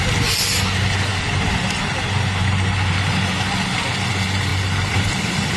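Corn harvesting machine's engine running steadily in the distance: an even low hum. A brief hiss about half a second in.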